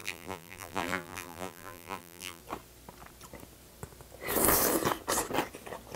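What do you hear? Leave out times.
Close-up mouth sounds of chewing cold kudzu noodles (chik-naengmyeon): many small wet clicks.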